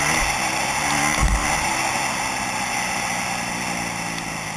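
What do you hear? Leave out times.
Dirt bike engine revving up and down over and over as the rider accelerates, shifts and backs off along the trail.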